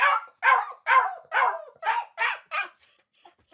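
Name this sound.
dog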